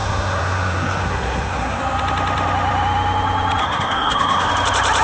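Roadside crowd cheering as bike racers sprint for the finish line, a dense wavering din that grows louder toward the end, with a rapid rattling clatter joining in about three seconds in.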